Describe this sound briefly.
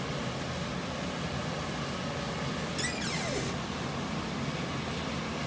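Steady rushing hiss of a running oven.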